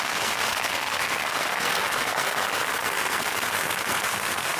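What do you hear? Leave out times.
Applause from a crowd.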